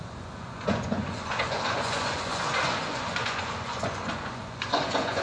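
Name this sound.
wrecking ball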